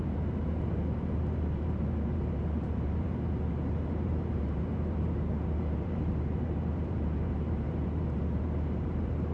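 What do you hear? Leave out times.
Airliner engine noise heard inside the cabin in flight: a steady deep drone of engines and rushing air, with a faint steady whine above it.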